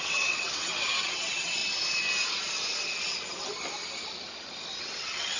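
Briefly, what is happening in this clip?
Radio-controlled model race cars lapping a track. Their motors make a high-pitched whine that swells and fades as each car passes, several times over, with the pitch sliding as they go by.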